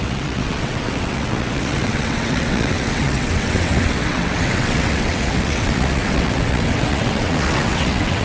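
Steady rush of city traffic on a snowy street, with wind buffeting the microphone; the noise slowly grows louder.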